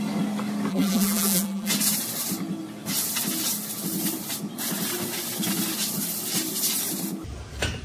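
Repeated long bursts of hissing over a steady low hum, changing abruptly near the end.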